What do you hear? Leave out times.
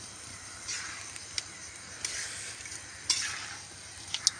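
Chopped squirrel meat frying in spice paste in a metal wok with a steady sizzle.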